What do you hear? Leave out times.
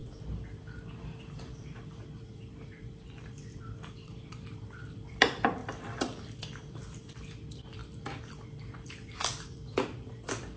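Wet eating sounds of rice and curry mixed and eaten by hand: soft squelches of fingers kneading rice on a metal plate and moist mouth clicks and smacks while chewing.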